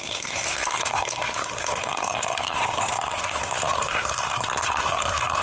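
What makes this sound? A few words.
water pouring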